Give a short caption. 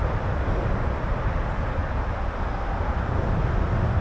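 Freight train of two diesel locomotives pulling covered hopper cars, passing in the distance: a steady low diesel rumble with the noise of the cars rolling.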